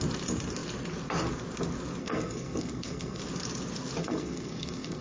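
Butter and olive oil sizzling in a nonstick skillet as a wooden spoon pushes the melting butter around, the pan just coming up to heat. A few sharp clicks stand out over the steady sizzle.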